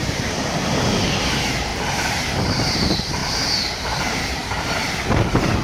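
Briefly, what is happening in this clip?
An RE 30 double-deck regional push-pull train runs through the station at speed. Its rolling noise builds quickly as it comes in and stays loud while the coaches pass.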